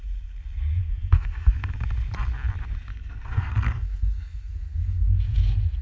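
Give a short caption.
Wind rumbling on the microphone while skiing downhill, with skis hissing and scraping over packed snow.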